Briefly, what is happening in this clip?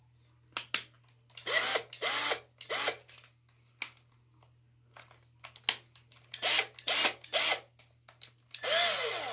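Cordless drill run in a series of short trigger pulls, its motor whirring up and down in pitch, as it drives a screw into a wall anchor.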